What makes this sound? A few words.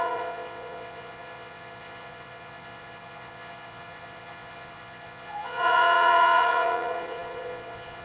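train horn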